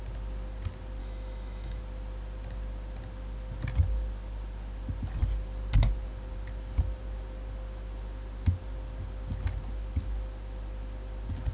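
Irregular clicks of a computer mouse and keyboard, about a dozen, the loudest about five and a half seconds in, over a steady low hum.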